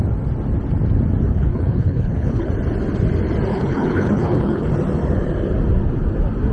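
Wind rushing over the camera microphone while cycling along a city street: a steady, fluctuating rush, with passing car traffic mixed in.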